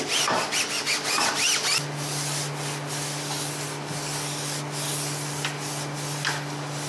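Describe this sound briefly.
Gloved hands and a cloth rubbing and wiping dressing onto a rubber car tyre sidewall.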